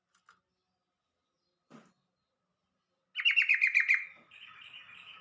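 Yellow-vented bulbul (trucukan) giving a loud, rapid chattering burst of about eight notes about three seconds in, followed by softer fast repeated notes over a steady hiss. A single soft knock sounds about one and a half seconds in.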